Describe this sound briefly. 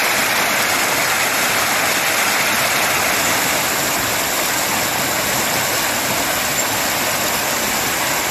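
River water rushing steadily over a rocky riffle below a dam.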